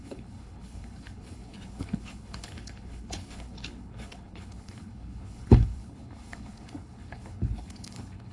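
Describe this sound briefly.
Precision screwdriver working small screws out of a 2013 Mac Pro's internal boards and frame, a run of quick fine clicks and scrapes. A few knocks as the machine is handled.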